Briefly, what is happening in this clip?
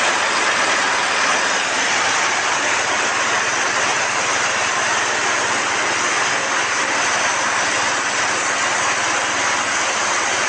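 Corn crusher (disk mill) running steadily while grinding corn, a loud, even machine noise with a faint steady hum underneath.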